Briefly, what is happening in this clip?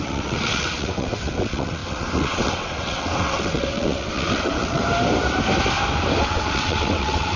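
Twin jet engines of a Lufthansa Airbus A321neo on the runway. A steady whine dies away.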